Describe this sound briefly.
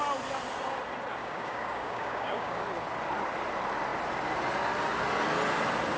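Articulated lorry pulling away slowly.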